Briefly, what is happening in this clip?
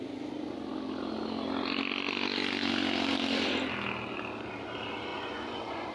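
A motor vehicle passing by on the road.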